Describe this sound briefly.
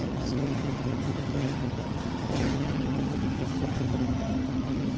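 Alexander Dennis Enviro400 double-decker bus heard from inside, its diesel engine and transmission running as it drives.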